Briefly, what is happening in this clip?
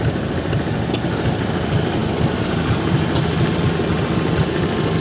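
Small Farmall tractor engine running steadily as the tractor is driven, with occasional sharp clicks.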